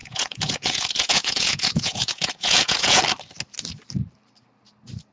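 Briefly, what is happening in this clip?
Trading-card pack wrapper being torn open and crinkled.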